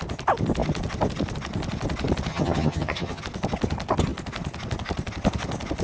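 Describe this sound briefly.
Running footsteps on a tarmac path: a quick, steady run of shoe strikes with scattered clicks and knocks.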